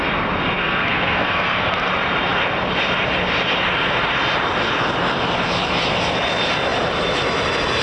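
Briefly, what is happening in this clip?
Jet airliner engines, loud and steady, with a faint steady hum low down.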